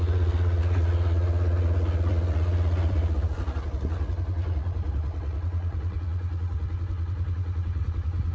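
A vehicle engine idling, a loud low throb that drops somewhat in level about three seconds in.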